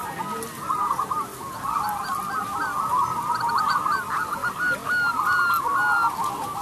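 Many caged zebra doves (perkutut) cooing at once in a dense, overlapping chorus of short, bouncing notes.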